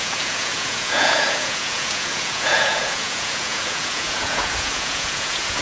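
Steady rush of a mountain valley stream running over rocks, with two short, slightly louder noises about one and three seconds in.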